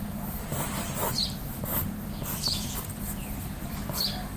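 Pencil sketching on paper in light strokes, with a short high chirp repeating at uneven intervals of about one to two seconds, and a low steady hum.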